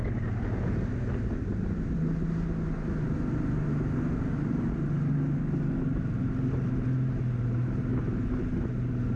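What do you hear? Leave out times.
Bass boat outboard motor running underway, with wind rushing on the microphone.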